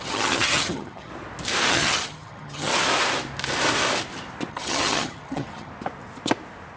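A large cardboard mower box scraping across concrete pavers in a series of shoves, about half a second each, then a few light clicks near the end.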